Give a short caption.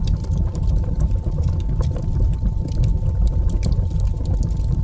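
Irregular crackling and pattering over a steady low rumble, with a thin steady high tone throughout.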